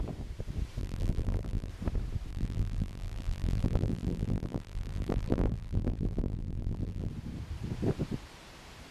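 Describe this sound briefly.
Strong, gusty storm wind buffeting the microphone in uneven rumbling blasts.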